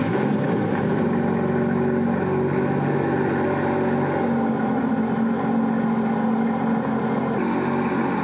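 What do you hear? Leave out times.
Aston Martin DB11 AMR's 5.2-litre twin-turbo V12 idling through its exhausts.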